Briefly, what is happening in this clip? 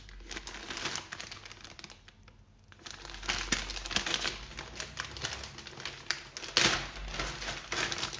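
Clear plastic packaging bag crinkling and rustling in the hands as it is opened and a coiled cable is taken out, with a few sharp crackles.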